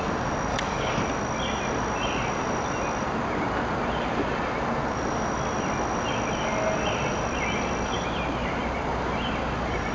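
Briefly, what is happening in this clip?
Outdoor ambience.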